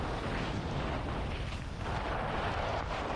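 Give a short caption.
Wind buffeting a GoPro HERO11's microphone, with skis scraping and hissing over packed snow during a downhill run: a loud, steady rumble.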